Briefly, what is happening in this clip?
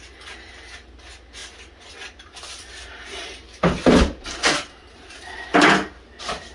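Potting soil being scooped by hand and pressed into plastic seed-starting cell trays: soft rustling and scraping with small plastic clicks and taps.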